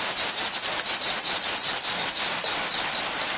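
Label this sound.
bird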